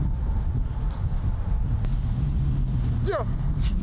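A steady low rumble throughout, with one sharp knock about two seconds in: a football being struck.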